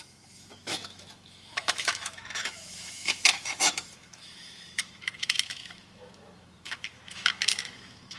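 Loose steel nuts and bolts clinking against each other and a plastic bowl as a hand rummages through them, in several short flurries of clinks with pauses between.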